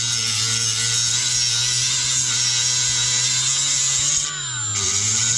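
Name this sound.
rotary tool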